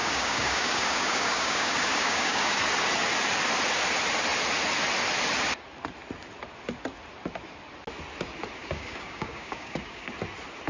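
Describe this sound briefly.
Waterfall rushing steadily, water sliding down a bare rock face.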